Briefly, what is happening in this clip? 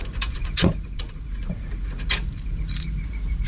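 Hand tools clicking and clinking against metal as a small bolt is worked loose from an A/C condenser line fitting with a socket and ratchet.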